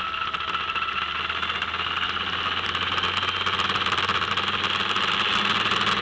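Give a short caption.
Formula Ford single-seater's engine running under way, heard from an onboard camera, with a loud continuous rush of wind and wet-tyre spray.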